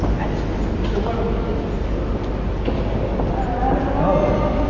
Ambiance Hall - Radio France
Ambiance from the main hall at Radio France, it was friday afternoon
france, hall, radio